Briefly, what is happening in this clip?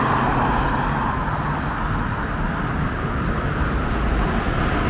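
Road traffic: cars passing on a street.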